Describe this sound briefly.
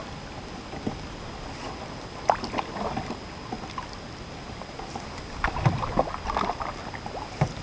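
Canoe being paddled on calm water: irregular swishes and splashes of paddle strokes, with a few dull low thumps.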